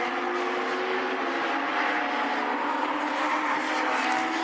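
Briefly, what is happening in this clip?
Several Legends race cars' Yamaha motorcycle engines running around a short oval, their overlapping pitches rising and falling as the cars go through the turns and straights.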